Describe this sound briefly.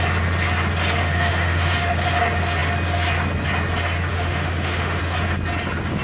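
Truck-mounted water-well drilling rig running steadily while it drills: a constant low engine drone with a steady mid-pitched whine above it and a rough noisy wash.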